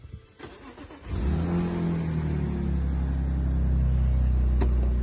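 A 2002 BMW M3's 3.2-litre straight-six starts about a second in, flares briefly and settles into a steady idle. A single light click comes near the end.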